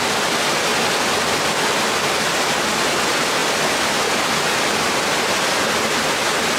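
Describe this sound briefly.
Steady rush of water from the cascades of Erawan Falls, a dense even roar.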